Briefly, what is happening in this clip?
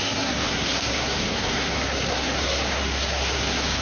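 Rain falling.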